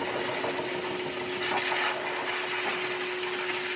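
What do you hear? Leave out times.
K9 heavy-duty high-velocity dog dryer blowing through its hose into a wet coat: a steady rush of air with a constant whine, broken by light ticks and rattles.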